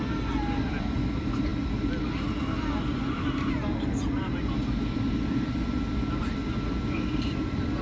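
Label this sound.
airplane cabin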